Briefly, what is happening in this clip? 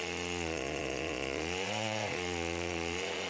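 Chainsaw on a chainsaw mill running at high revs under load, ripping lengthwise through a log.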